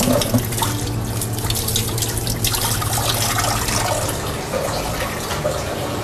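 Water from a kitchen tap running and dripping into a sink, with scattered light clicks and clatter of things handled at the sink, over a steady low hum.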